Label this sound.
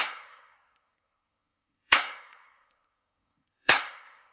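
revolver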